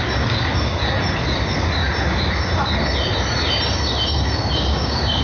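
Several songbirds singing faintly in the trees, a scatter of short high chirps and trills all through, over a steady low rumble.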